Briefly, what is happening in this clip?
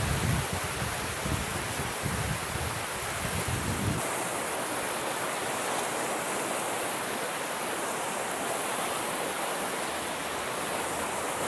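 Fast whitewater of the Upper Sacramento River rushing over rocks in a riffle: a steady, even hiss.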